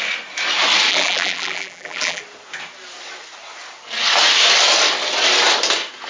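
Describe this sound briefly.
Scraping and sliding on a hardwood floor with scattered light clicks, from a small child moving about on the floor and handling small toy cars. There are two longer stretches of scraping.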